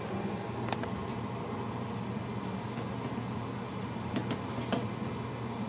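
Steady hum of a running kitchen appliance, with a few light clicks.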